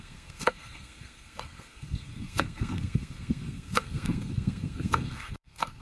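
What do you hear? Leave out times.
Large kitchen knife slicing red long chilies on a wooden chopping board.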